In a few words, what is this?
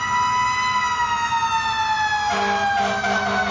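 fire truck siren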